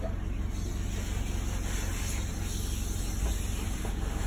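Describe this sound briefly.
A boat engine running steadily at low speed, a dense low thrum.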